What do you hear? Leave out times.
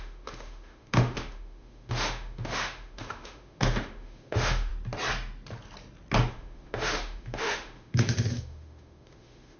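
Sealed trading-card hobby boxes being handled and set down on a table.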